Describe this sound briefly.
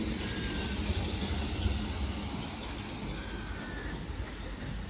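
British Rail Class 313 electric multiple unit running along the platform past the listener, a low rumble of wheels on rail swelling and fading. A few sharp wheel clicks come around the loudest moment, and a steady motor hum follows as the rest of the train goes by.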